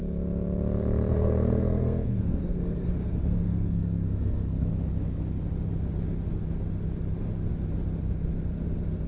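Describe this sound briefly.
Yamaha MT-07's parallel-twin engine through a Yoshimura exhaust, under way.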